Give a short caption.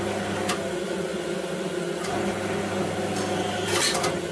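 Steady electric machine hum from forging-shop equipment. A deeper drone cuts in and out several times.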